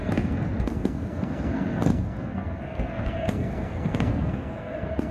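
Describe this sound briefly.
Fireworks going off.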